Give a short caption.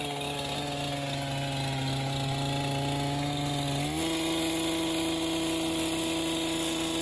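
Two-stroke gas cut-off saw running at high revs, cutting into the concrete of an old septic tank.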